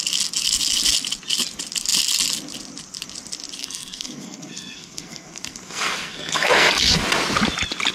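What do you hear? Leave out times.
Handling noises as a lure is worked out of a small bass's mouth: scattered clicks and two bouts of crackly rustling.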